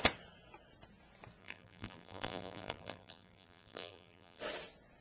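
Light handling noises: scattered soft clicks and rustles, with a sharper click just after the start and a short breathy hiss near the end.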